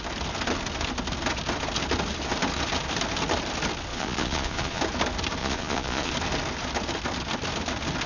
Sound effects > Natural elements and explosions
Raining on a car, but you are inside! the car is a Peugeot 407 recorded with a pair of clippy em172 recorded on zoom F3 France, dec 2025